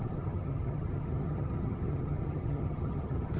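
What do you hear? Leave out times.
Truck running on the road heard from inside the cab: a steady low engine and road rumble.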